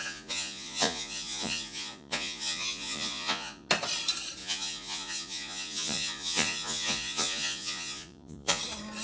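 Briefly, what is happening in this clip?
A utensil stirring marinara sauce in a pot on the stove, scraping and clinking against the pot with irregular knocks.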